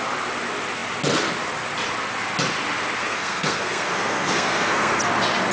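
Steady outdoor background noise with a few separate sharp clicks, the loudest about half a second in, and a short high chirp near the end.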